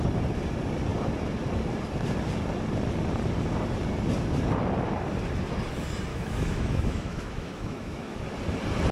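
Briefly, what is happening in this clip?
Passenger train running along the track, heard from on board: a continuous loud rumble of the wheels on the rails.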